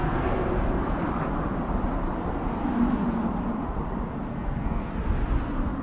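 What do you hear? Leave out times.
Road traffic on a busy highway: motor vehicles passing one after another, each swelling and fading over a steady background of traffic.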